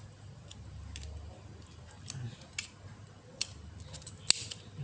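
Thin metal pry blade clicking and scraping against a smartphone's small circuit board and frame as the board and its antenna cable are prised loose: irregular light clicks, with one sharp click about four and a half seconds in.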